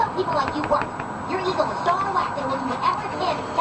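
Muffled background speech from a television, with the light scratching of a pencil stroking across the drawing.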